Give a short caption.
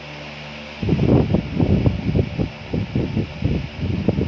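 A steady low hum with a faint hiss.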